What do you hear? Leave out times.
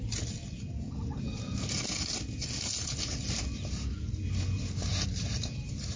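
Dry leaves and sacking lining a nest of eggs rustling and crackling on and off as a hand moves among the eggs, over a low steady hum.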